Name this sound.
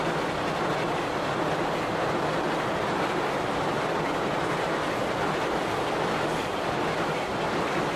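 freight train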